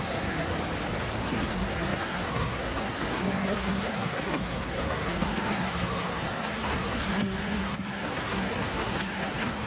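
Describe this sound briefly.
Rushing water from a forest stream and waterfall.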